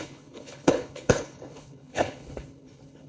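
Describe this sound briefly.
A kitchen knife cutting open a cardboard CPU retail box, and the lid being lifted: a handful of short, sharp scraping strokes, about four of them clear, over a faint steady hum.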